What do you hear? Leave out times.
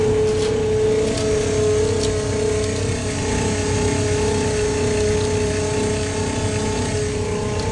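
Fishing boat's engine and hydraulic hauling gear running steadily as the urchin drag is winched back aboard: a loud, even drone with a constant pitched whine.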